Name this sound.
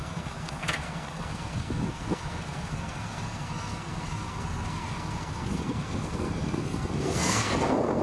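car horn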